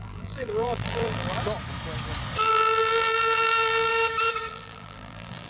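Steam locomotive whistle blown once as the C17 steam locomotive approaches the level crossing: a single steady blast of a little under two seconds, over a low rumble of train noise.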